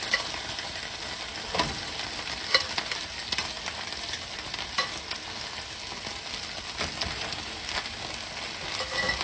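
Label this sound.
frying chicken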